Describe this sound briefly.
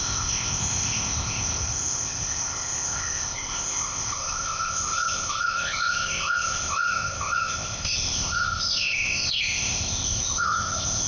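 Wild birds calling over a steady high-pitched insect drone.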